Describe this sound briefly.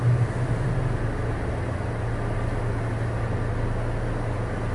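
Cabin noise of a Seaside Line 2000 series rubber-tyred automated train running, a steady low hum with faint steady whining tones from its Toyo IGBT-VVVF traction equipment.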